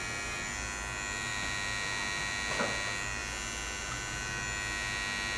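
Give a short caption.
Corded electric hair clippers buzzing steadily as they cut a design into short hair.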